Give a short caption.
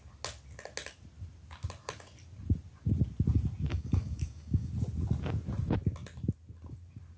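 A cat chewing food from a bowl.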